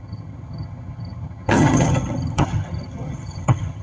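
A missed basketball shot: the ball strikes the hoop with a loud clang that rings on for about a second, then bounces on the asphalt twice, about a second apart. Crickets chirp steadily in the background.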